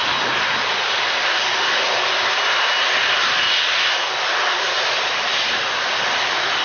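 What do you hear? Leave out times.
Jet engines of a large airliner running steadily, a continuous rushing noise with a faint high whine.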